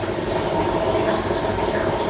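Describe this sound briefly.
Aquarium filter or pump running.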